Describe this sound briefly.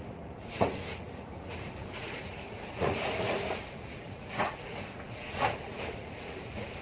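Wind buffeting the microphone over a steady low rumble, with about five short bumps or knocks scattered through.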